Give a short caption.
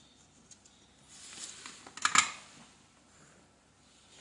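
Soldering iron and copper desoldering braid scraping and clicking over a circuit board's pads.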